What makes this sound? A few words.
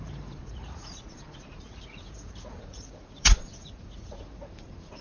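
air rifle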